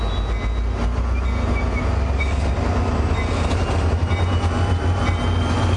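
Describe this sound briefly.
NJ Transit diesel push-pull commuter train passing close by: a steady, loud run of wheels on rail and the diesel locomotive's engine.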